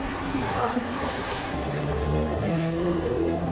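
Street ambience with a motor vehicle's engine running, a steady low hum joined about two seconds in by a held engine tone, over background voices of people.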